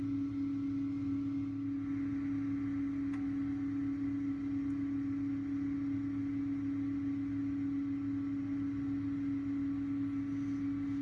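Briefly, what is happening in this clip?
Steady cabin drone inside a Boeing 777-200 taxiing slowly after landing, heard from a window seat over the wing: the engines at idle with a constant low hum.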